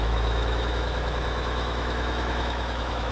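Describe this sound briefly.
A 6x6 wrecker truck's engine running as the truck drives slowly up to and past close by, a steady low engine note that grows louder as it nears.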